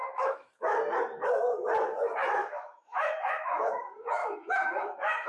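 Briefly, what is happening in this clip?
Dogs shut in kennel runs barking over and over in quick, loud, overlapping barks.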